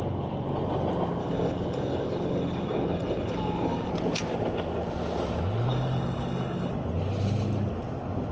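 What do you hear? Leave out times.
MotorGuide Xi3 electric trolling motor running with a steady hum over low wind rumble.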